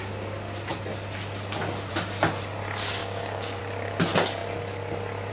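Cardboard box being opened by hand: its flaps are pulled back with a few sharp scrapes and rustles, over a steady low hum.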